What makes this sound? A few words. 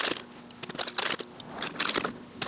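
plastic packaging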